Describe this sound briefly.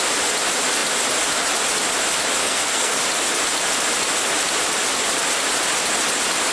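Steady, even hiss of recording noise on an old soundtrack. No clatter or rhythm of machinery comes through.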